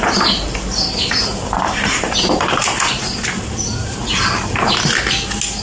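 Small birds chirping in the background, short high chirps every second or so, with a few soft rustles of paper as the manual's pages are handled.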